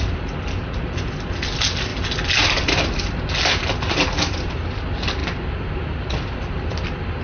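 A foil trading-card pack wrapper crinkling and tearing as it is ripped open by hand. This comes as a cluster of sharp rustling bursts about one and a half to four and a half seconds in, with small clicks of handling before and after.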